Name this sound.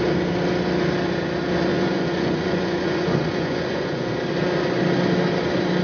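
turntable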